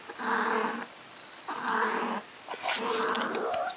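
Female calico cat in heat calling, three drawn-out calls in a row with short pauses between, the last the longest: the mating call of a queen in estrus.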